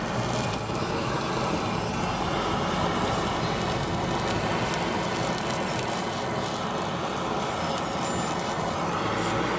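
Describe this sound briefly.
Steady roadside traffic noise, motor vehicles running past without a break.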